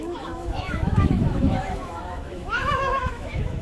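Voices of a crowd of visitors, children among them, talking and calling out in the background, with one voice calling out more loudly near the end.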